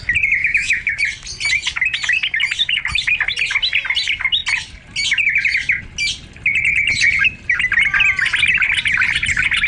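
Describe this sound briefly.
Trucukan (yellow-vented bulbul) calling in repeated bursts of rapid chattering notes with short pauses between them, the kind of call used to provoke other trucukan into singing.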